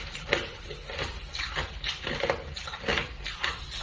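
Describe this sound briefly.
A person biting and chewing a block of frosty, craggy ice frozen in a flower-shaped mould: a fast, continuous run of crisp crunches, with louder bites now and then.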